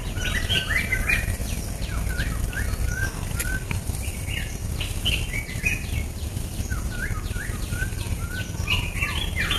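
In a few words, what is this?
bird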